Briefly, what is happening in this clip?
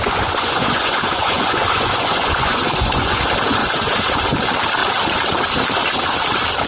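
Water gushing from the discharge pipe of a newly installed electric pump, splashing onto the ground and pouring into a plastic bucket held under the stream.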